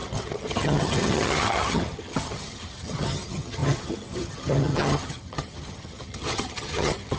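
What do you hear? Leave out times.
Cardboard storage box pulled from a wooden shelf and its contents rummaged through by hand: an irregular run of rustles, scrapes and knocks, with fabric straps and a small wooden box being shifted about inside.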